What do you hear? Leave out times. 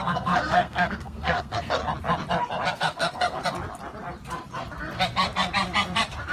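Backyard poultry calling in fast runs of repeated honking notes, in several bouts.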